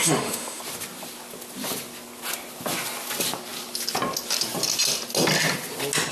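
Metal clicks and clinks of steel bar clamps being set and tightened against a wooden boat's planking, with a few sharp knocks in the second half.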